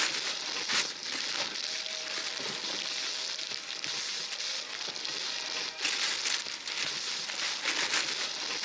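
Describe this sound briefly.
Several people tearing and ripping wrapping paper off gift boxes: continuous crinkling and rustling paper broken by many sharp rips.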